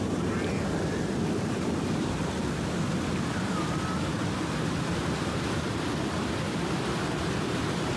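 Fast-flowing stream: a steady, unbroken rush of water.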